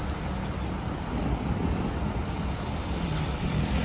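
Steady low rumble of vehicle engines running, with a motor's hum growing louder near the end.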